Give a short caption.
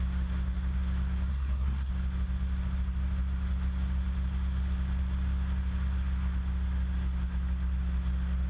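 Hovercraft engine and fans running steadily while cruising over calm water: a constant low drone with an even hiss above it, with no change in speed.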